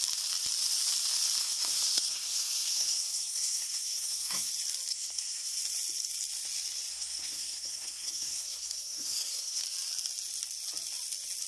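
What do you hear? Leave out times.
Vegetables (string beans and squash shoots) sizzling in hot oil in a nonstick frying pan.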